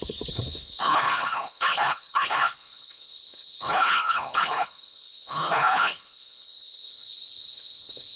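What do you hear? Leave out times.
A steady, high-pitched drone of insects runs throughout.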